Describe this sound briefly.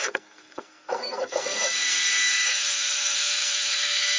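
CNC machine's router spindle running at high speed with a steady high-pitched whine, milling black acrylic sheet.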